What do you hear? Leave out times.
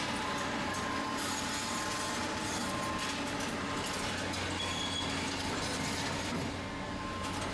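A large hydraulic excavator's diesel engine running under load while its bucket rips through the building's metal cladding and steel framing.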